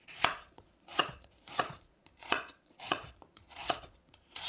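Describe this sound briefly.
Marinated bulgogi sizzling in a frying pan.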